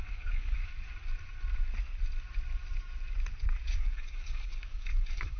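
Mountain bike riding a dirt trail, with wind buffeting the microphone and a steady rush of tyre and trail noise. A few sharp knocks and rattles from the bike over bumps come in the second half.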